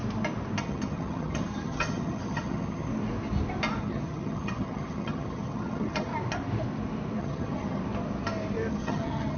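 Oyster omelette sizzling in hot oil in a large flat wok while a metal spatula scrapes and chops through the egg, making irregular sharp clicks of metal on the wok, over a steady low hum.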